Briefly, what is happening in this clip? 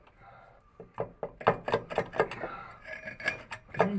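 Pickaxe striking and chipping at a quartz seam in a rock wall.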